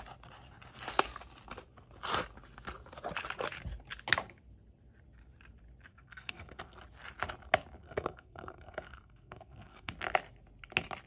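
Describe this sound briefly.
Plastic stationery packaging being handled and torn open.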